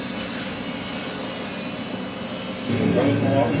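Television soundtrack playing in the room: a steady engine-like drone, with a voice coming in about three seconds in and the sound growing louder.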